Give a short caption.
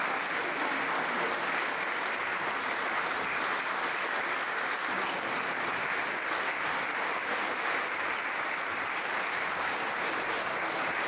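Audience applauding, a long steady round of clapping that holds at the same level throughout.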